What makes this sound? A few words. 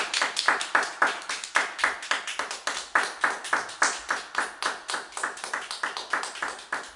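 applause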